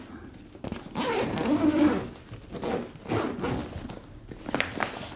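The zipper of a Kata 3N1-33 camera backpack being pulled open around the main compartment in several scraping strokes.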